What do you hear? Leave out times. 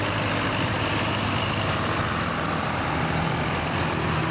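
Several tractor engines running steadily as tractors drive past in a convoy.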